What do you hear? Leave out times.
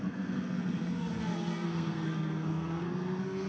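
Endurance superbike engines at racing speed, revving up and down as the bikes accelerate and brake through the gears, in several cut-together shots.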